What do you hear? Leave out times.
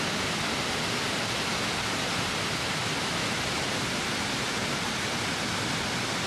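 Waterfall pouring over rock ledges into a pool.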